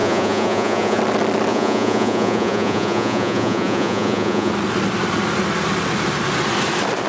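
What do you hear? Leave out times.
Floatplane's piston engine and propeller droning loudly inside the cabin on the landing approach, its pitch shifting as power is worked.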